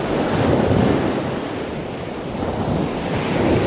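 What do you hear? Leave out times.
Ocean surf: waves washing in.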